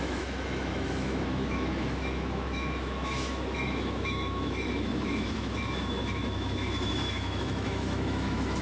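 Diesel train running past close by, with a steady heavy low rumble of engine and wheels. A bell rings repeatedly, about three strikes a second, from about one and a half seconds in until near the end.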